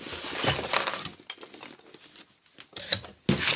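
Cardboard case being handled and turned over: rustling and scraping of cardboard, with two sharp knocks near the end.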